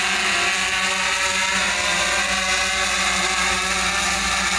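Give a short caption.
Multirotor drone's propellers and motors buzzing steadily as it hovers, a layered whine whose pitch wavers slightly as the motors adjust.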